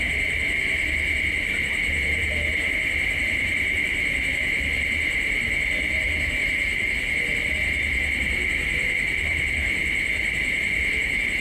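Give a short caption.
Steady chorus of crickets and other night insects, a continuous high trill that neither breaks nor changes.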